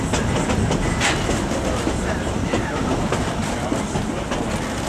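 Narrow-gauge passenger car rolling along the track: a steady rumble of wheels on rail with frequent sharp, irregular clicks and rattles.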